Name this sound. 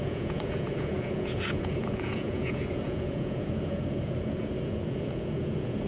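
workshop ambience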